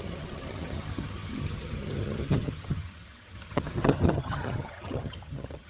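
Kayak paddle strokes in lake water: a few irregular splashes and drips, the loudest around the middle, over a steady wash of water and light wind noise on the microphone.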